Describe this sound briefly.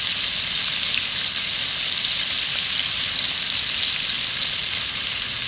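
Chunks of meat frying in hot sunflower oil in a frying pan.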